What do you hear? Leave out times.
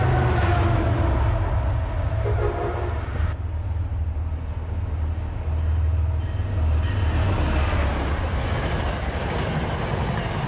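MBTA commuter rail trains passing at speed: the steady low drone of a diesel locomotive and the rush of bilevel coaches over the rails.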